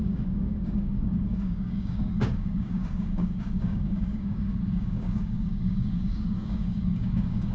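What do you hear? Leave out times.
A steady low mechanical drone.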